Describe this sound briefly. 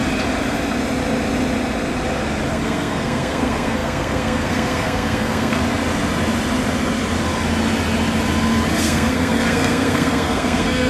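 Volvo EC250DL excavator's diesel engine running steadily under working load as it digs soil and loads a dump truck.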